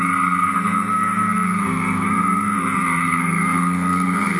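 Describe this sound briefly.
Tricopter's electric motors and propellers droning steadily, the pitch wavering as the throttle changes.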